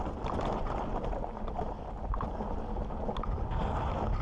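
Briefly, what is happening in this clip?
Mountain bike rolling over loose rock, sand and slickrock: tyres crunching and the bike rattling, with a few sharp knocks as it hits stones and wind rumbling on the microphone.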